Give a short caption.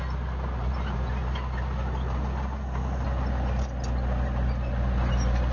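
Diesel engine of heavy earthmoving machinery running steadily.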